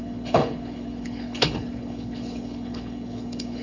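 Two light knocks about a second apart from things being handled in a kitchen, over a steady low hum.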